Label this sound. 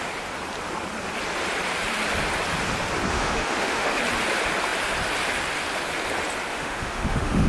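ambient noise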